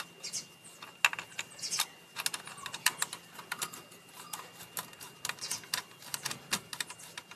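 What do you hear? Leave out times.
Rapid, uneven light clicking from the valve cover of an E-TEC II engine, the tick of a noisy hydraulic lifter.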